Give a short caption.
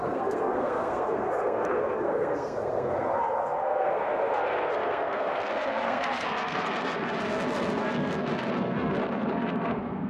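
Saab JAS 39C Gripen fighter's single turbofan jet engine, heard from the ground as the jet flies its display. The noise stays loud throughout.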